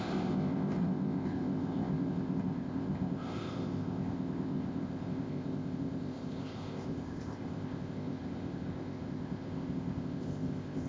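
Freight train of railway tank cars rolling past below: a steady, dense rumble of wheels on rails, with a few faint, brief high-pitched wheel squeals.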